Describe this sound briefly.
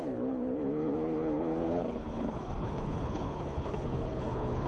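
Enduro dirt bike engine, heard close up from on the bike, revving up and down again and again as the throttle opens and closes, with its pitch climbing in repeated sweeps.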